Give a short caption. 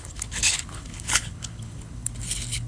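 A spider cooking on a hot stone slab over a fire.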